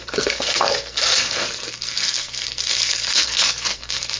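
Plastic packaging crinkling and rustling as it is handled and opened, with a few louder crackles.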